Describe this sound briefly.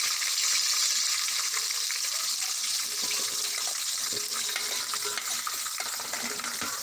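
Chopped vegetables (onion, green chillies, okra, drumstick, tomato) sizzling as they go into hot oil: a steady frying hiss that slowly fades over the whole stretch.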